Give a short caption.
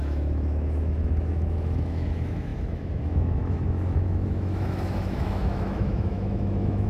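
A motorcycle engine runs under way, with wind buffeting the microphone.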